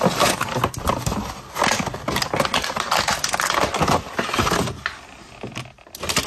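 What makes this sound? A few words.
toy packaging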